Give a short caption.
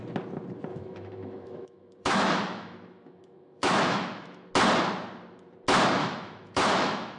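Six shots from a Smith & Wesson 617 .22 LR revolver fired double action.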